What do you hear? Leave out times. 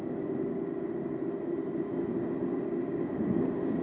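Steady road and wind rumble of a moving e-bike.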